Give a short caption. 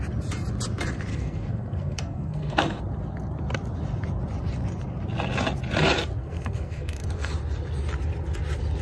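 Plastic zip tie being threaded and pulled tight around wire-mesh fence guard: scattered clicks and scraping.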